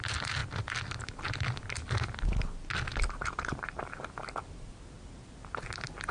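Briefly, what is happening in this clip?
A cat crunching and chewing dry kibble, close-miked.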